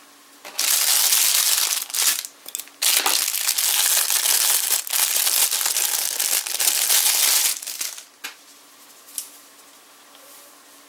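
Thin clear plastic bag crinkling loudly as it is opened and handled, with a short pause near the start; the crinkling stops about eight seconds in.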